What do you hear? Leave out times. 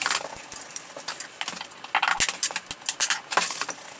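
Glued end-grain wooden blocks knocking and clicking together as they are stacked and pushed into an end-grain butcher block: many short, sharp, irregular knocks, thickest in the later part.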